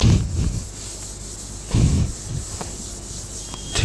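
A writing board being wiped clean with an eraser: two rubbing strokes, one just after the start and one about two seconds in.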